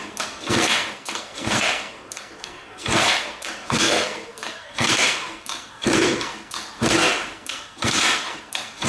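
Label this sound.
scooter kickstart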